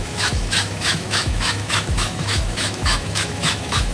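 Hand-turned salt mill grinding salt, a steady run of short rasping grinds at about three or four a second.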